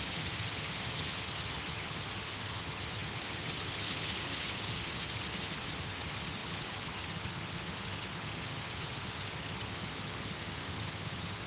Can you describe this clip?
midnight grasshopper
A foreground grasshopper around midnight. Other grasshopper further.
Some light wind makes high dry gasses wrinkling. A faraway dog
Nivillac, France, jully 2022
Recorded with a pair of Clippy EM 172 in an AB setup
recorded on Sounddevixe mixpre6
nature, Britany, France, night, insects, crickets, ambiance, grasshopper, summer, field-recording, hot